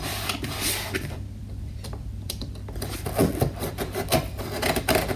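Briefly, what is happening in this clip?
A utility knife scores and scrapes through packing tape along the seams of a cardboard box, with tape tearing and cardboard rustling as the box is worked open. There are scattered sharp taps and knocks.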